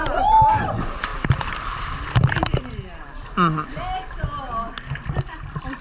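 Water sloshing and splashing against a camera held at the water's surface, with the lens dipping under at the start, and a few sharp knocks or splashes about two and a half seconds in.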